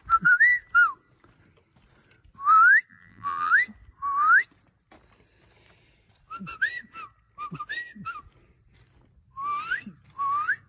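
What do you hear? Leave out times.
A person whistling close by: five short bursts of sliding whistled notes, several of them three quick rising whistles in a row.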